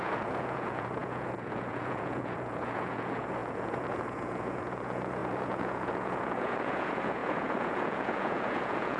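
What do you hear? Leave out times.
Steady wind rush over the microphone of a moving motorcycle. Underneath it, the Honda Rebel 250's parallel-twin engine runs at a steady pitch while cruising.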